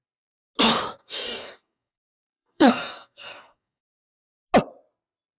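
A man's forceful exhales with a falling grunt, one with each rep of a lying leg curl, three about two seconds apart. The first two are each followed by a quick breath in; the last is short.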